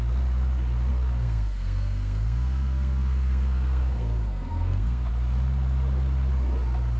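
Diesel engine of a compact farm wheel loader running loud while it drives and lifts round hay bales off a trailer. Its engine speed drops and climbs back several times.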